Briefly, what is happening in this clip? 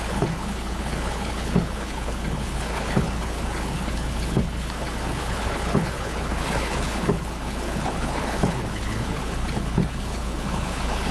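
Steady hiss of rain and vehicles driving through floodwater.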